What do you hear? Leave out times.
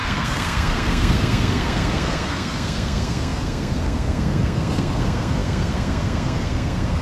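Ocean surf breaking and washing up a cobble beach: a steady hiss of surf.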